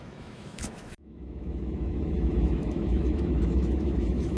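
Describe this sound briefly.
Steady low rumble inside a parked airliner's cabin while it is being deiced.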